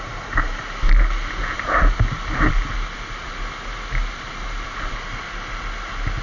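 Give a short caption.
Shallow rocky stream running over stones, a steady rush of water.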